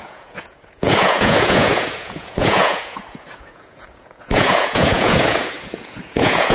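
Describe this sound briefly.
Del-Ton Sierra 316 AR-15 rifle in 5.56/.223 firing double-tap drills.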